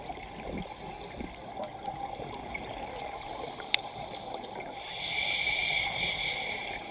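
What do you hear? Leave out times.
Scuba breathing heard underwater, muffled by the camera housing.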